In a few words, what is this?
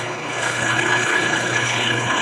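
electric motor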